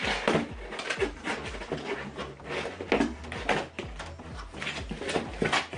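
Cardboard shipping box being opened: a cutter slitting the packing tape, then the stiff cardboard flaps being folded back and pulled open, with a run of sharp knocks, scrapes and creases.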